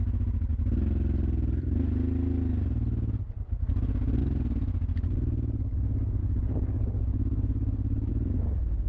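Honda Transalp V-twin motorcycle engine under way, its pitch rising and falling with the throttle, with a brief dip about three and a half seconds in.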